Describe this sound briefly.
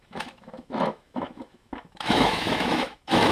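Cordless drill boring a 20 mm hole through a generator's plastic side cover.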